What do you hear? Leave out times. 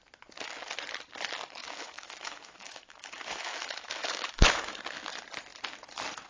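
Foil-lined plastic snack packet being crinkled and torn open by hand.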